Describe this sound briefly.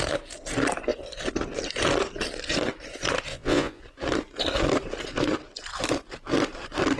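Hard frozen pomegranate arils in clear ice being bitten and chewed.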